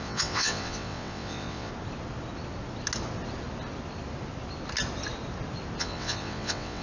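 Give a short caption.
Hand caulking gun clicking and ticking at irregular intervals as its trigger is squeezed to push out a bead of roofing tar along the edge of a plastic septic tank riser.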